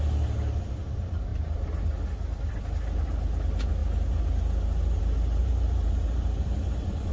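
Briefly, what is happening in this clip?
Semi truck's International MaxxForce 13 diesel engine running under way with steady road noise, heard from inside the cab.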